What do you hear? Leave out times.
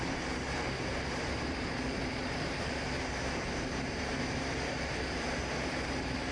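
Pulse-jet bag filter dust collector running, dominated by its centrifugal ID (induced-draft) fan at high speed: a loud, steady drone with a constant low hum.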